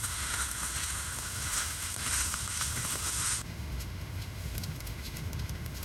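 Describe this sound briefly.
Steak sizzling in oil and butter in a pan over a campfire, a dense crackly hiss with fire crackles.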